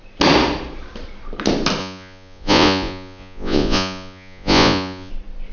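Hands pressing and rubbing over a patient's lower back and hips through fabric, making about five rustling strokes, each starting sharply and fading quickly.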